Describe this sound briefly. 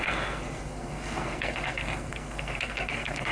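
Typing on a computer keyboard: short, irregular runs of quick keystrokes as a line of code is typed.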